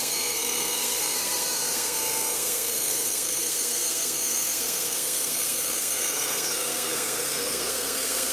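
Bosch GCO 2000 abrasive cut-off saw cutting through metal tubing: a loud, steady grinding with a high motor whine that slowly sinks as the disc bears down under load. Near the end the cut finishes. The whine rises briefly as the load comes off and then falls as the motor runs down.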